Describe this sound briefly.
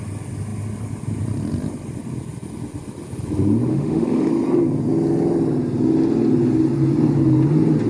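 Pickup truck engine revving under load as the truck climbs a steep dirt hill.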